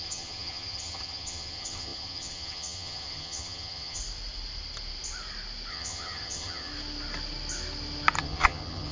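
Steady dawn chorus of crickets and katydids, with an evenly repeating chirp over a continuous high drone. A bird calls in a quick run of short falling calls about four and a half to six and a half seconds in. Near the end come two sharp clicks, the loudest sounds, from the single-shot .410 break-action shotgun being worked.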